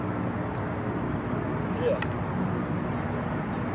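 Short wooden fighting sticks knocking together once, a sharp clack about two seconds in, over a steady low outdoor background hum.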